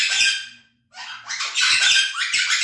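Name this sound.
parrot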